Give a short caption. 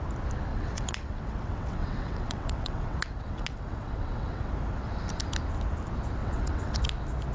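Australian magpie pecking sunflower seeds off a stone wall.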